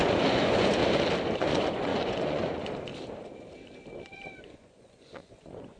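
Wind rushing over a helmet camera's microphone and mountain-bike tyres rolling over a dirt forest trail on a fast descent, dying away about three seconds in as the bike slows. About four seconds in comes a brief high squeal.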